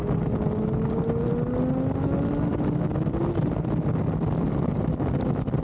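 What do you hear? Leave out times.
A motorcycle engine runs at speed under loud wind rush.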